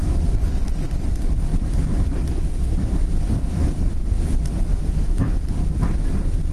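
Northstar commuter train coach in motion, heard from inside: a steady low rumble of wheels on rail, with a few light clicks.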